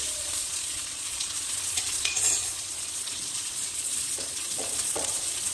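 Sliced onions sizzling in hot oil in a small steel pot on high flame, stirred with a spoon at first, with a short clatter about one and a half seconds in.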